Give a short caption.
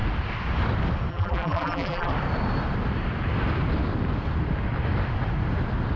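Steady road noise of a car cruising on a freeway: a continuous low rumble of tyres and engine with the rushing wash of traffic passing alongside.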